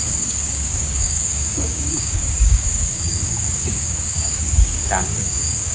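Steady high-pitched drone of insects, with a faint chirp repeating about every two-thirds of a second. Two dull low thumps sound about two and a half and four and a half seconds in.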